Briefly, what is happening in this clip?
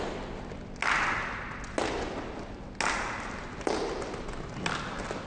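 Sharp percussive snaps from small hand-held objects played by ensemble performers.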